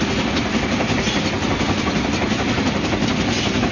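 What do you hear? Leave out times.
Match factory machine running with a steady, loud mechanical noise, with the loose wooden matchstick splints in its trays rattling.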